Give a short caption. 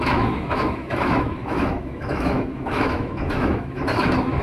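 John Deere tractor's six-cylinder diesel engine firing unevenly on a cold start after a jump from a nearly dead battery. It runs in a rough, pulsing rhythm with rapid knocks.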